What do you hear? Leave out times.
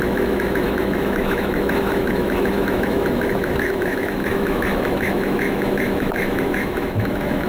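Small low-temperature-difference Stirling engine from a Gakken Otona no Kagaku kit, running on a cup of hot water, its mechanism ticking faintly, quickly and evenly.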